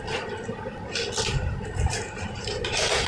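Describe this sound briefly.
Cardboard carton being pulled open by hand: scattered scrapes and crackles of the flaps and tape.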